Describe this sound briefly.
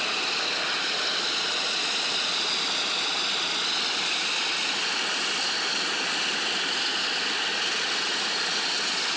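NLB Spin Jet rotary water-jetting head blasting a concrete floor at 40,000 psi: a loud, steady hiss, with whining tones that drift slowly up and down in pitch.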